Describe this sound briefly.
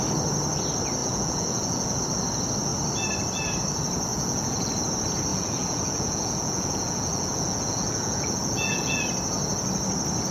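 Steady, high-pitched insect trill, unbroken throughout.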